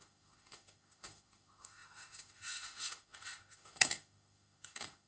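Tarot cards being handled and drawn from a fanned deck: faint scraping of card on card with a few sharp clicks, the loudest a little after three and a half seconds in.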